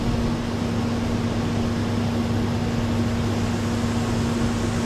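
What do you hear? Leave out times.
Case IH 2388 Axial-Flow combine running steadily while harvesting corn: a constant machine drone with a steady hum.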